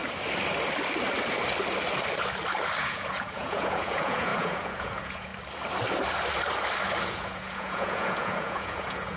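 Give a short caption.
Small, gentle bay waves lapping and trickling against rocks and a pebbly shore.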